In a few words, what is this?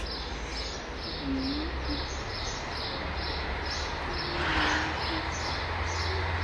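chirping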